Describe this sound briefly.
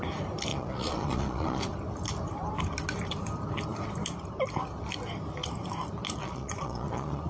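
Close-miked wet chewing of a mouthful of rice and fish curry, with many short, sharp mouth clicks and smacks.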